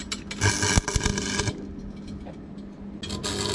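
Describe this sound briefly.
Metal clinking and scraping.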